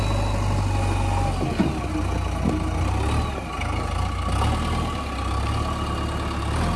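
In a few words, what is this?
backhoe loader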